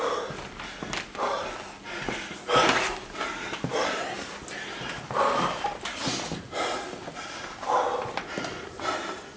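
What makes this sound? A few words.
breathing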